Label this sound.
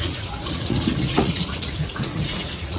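water tap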